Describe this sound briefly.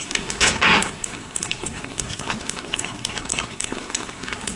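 Scottish Fold kittens lapping milk from a shared plate: a faint, busy patter of small wet clicks, with a few louder knocks.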